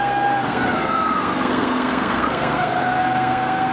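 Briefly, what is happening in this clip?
Argo 8x8 amphibious ATV engines running as they drive through a river, with water splashing.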